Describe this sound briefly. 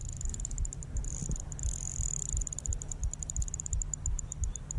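Daiwa Exceller LT 2000D spinning reel working against a large hooked pike.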